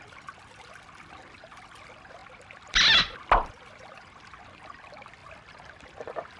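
Shallow water trickling over stones, steady and faint. About two and a half seconds in, a brief loud burst of noise cuts in, followed at once by a short tone falling in pitch.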